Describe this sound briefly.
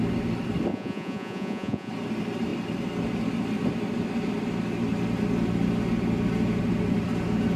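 Narrowboat engine running steadily.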